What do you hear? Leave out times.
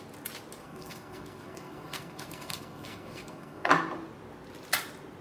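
Serrated kitchen knife cutting through a peeled, unripe jackfruit on a wooden chopping board: a run of small crunching clicks.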